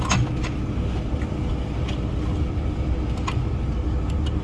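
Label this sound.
tow truck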